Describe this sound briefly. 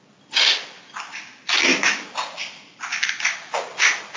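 Blue TPU-and-plastic bumper frame being pressed onto an iPhone 4.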